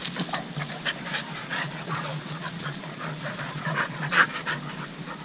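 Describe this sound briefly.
Two dogs play-wrestling on grass, panting, with many short scattered clicks and rustles.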